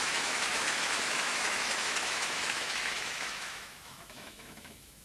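Theatre audience applauding, the clapping thinning out and dying away about four seconds in.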